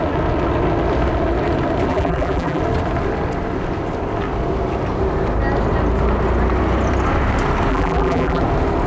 Berlin: Vermessungspunkt Maybachufer / Bürknerstraße - Klangvermessung Kreuzkölln ::: 13.02.2011 ::: 18:03
Berlin, Germany, 13 February 2011, 18:03